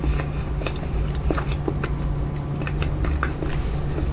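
Close-miked chewing of soft tiramisu: scattered small wet mouth clicks and smacks, over a low steady hum.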